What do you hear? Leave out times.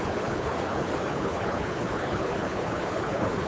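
Mountain stream water pouring in two small cascades between boulders into a pool, a steady, unbroken rush of water.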